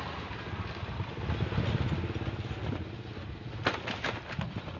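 Small motorcycle engines running past on the street, with low wind rumble on the microphone. Two sharp clicks come about four seconds in.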